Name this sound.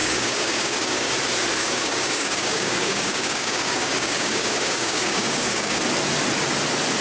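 hiss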